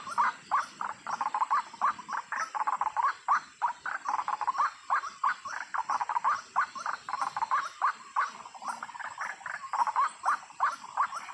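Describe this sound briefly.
White-breasted waterhen (ruak-ruak) calls.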